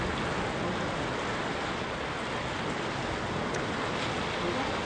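Steady wash of sea surf against a rocky shore, with one faint click a little under four seconds in.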